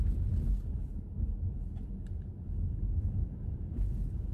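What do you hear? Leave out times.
Car driving on rain-wet streets, heard from inside the cabin: a steady low rumble of engine and road noise.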